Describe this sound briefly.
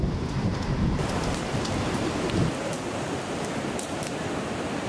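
Rain falling.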